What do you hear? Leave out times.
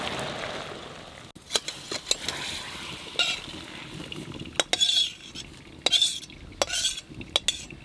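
Cut elephant foot yam stalks sizzling in a steaming wok while a metal spatula stirs them.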